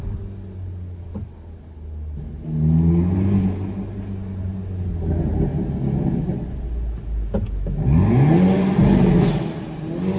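Hyundai Kona N's turbocharged 2.0-litre four-cylinder engine accelerating. The revs rise about two and a half seconds in and climb steeply again about eight seconds in, with a few sharp cracks.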